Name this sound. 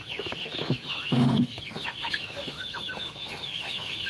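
chickens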